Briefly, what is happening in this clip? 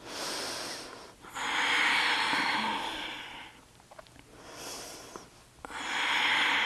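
A woman breathing slowly and audibly as she holds a yoga stretch.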